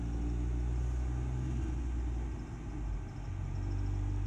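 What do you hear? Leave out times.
Turbocharged 2.3-litre four-cylinder of a 2019 Ford Mustang EcoBoost, fitted with a catless downpipe and custom exhaust, idling steadily.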